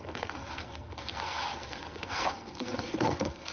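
Tissue paper and a small cardboard gift box being handled as an ornament is unwrapped: soft rustling with a few sharper crinkles, the loudest about three seconds in.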